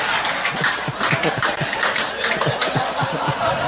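Audience laughing after a punchline, with scattered hand claps and the laughter dying down.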